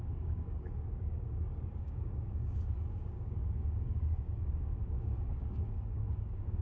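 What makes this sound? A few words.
car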